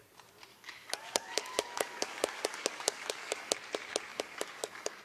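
Applause: steady, evenly spaced hand claps, about four or five a second, starting about half a second in, with a steady held tone underneath for several seconds.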